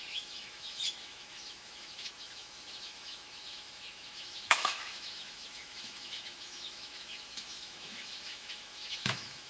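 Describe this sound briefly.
Softball bat hitting the ball.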